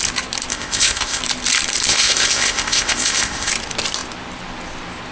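Crinkling of a foil trading-card pack wrapper and rustling of the cards as they are handled: a run of quick crackles and rustles that dies away about four seconds in.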